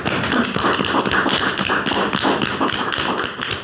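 A small group of people applauding, a dense patter of hand claps that thins out near the end.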